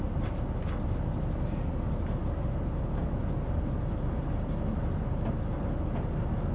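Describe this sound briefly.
Semi truck's diesel engine idling steadily.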